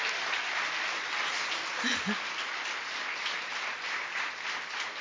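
Audience applauding with dense, even clapping that eases slightly toward the end. A short shout from the crowd comes about two seconds in.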